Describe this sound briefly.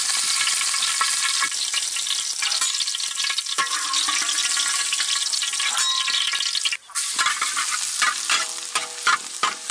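Chopped garlic sizzling in hot oil in a steel wok, stirred with a metal spatula.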